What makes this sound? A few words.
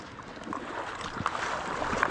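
shotgun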